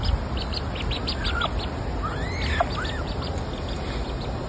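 Ducklings peeping: a quick run of short high chirps, with a few longer arching, falling peeps in the middle.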